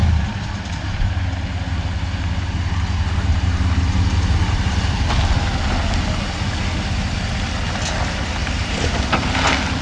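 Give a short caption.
Ram pickup truck driving on the road and pulling onto the gravel shoulder: a steady low engine and tyre rumble.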